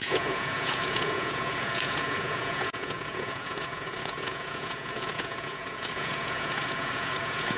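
Chain breaker being cranked to press a rivet out of a bicycle chain: a sharp metallic click about a third of a second in, a weaker one about two seconds in and a faint one later, over a faint steady hum.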